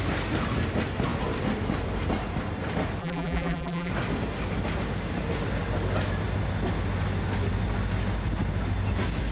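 Loaded gondola cars rolling slowly past, with steady rail noise and wheel clicks over the rail joints. From about five and a half seconds in, the EMD SD40-2's 16-cylinder two-stroke diesel grows louder as the locomotive, shoving the train from the rear, draws near, and a thin high whine sets in.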